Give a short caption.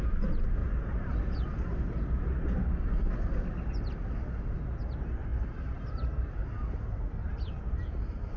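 Outdoor city ambience: a steady low rumble with scattered short, high bird chirps throughout.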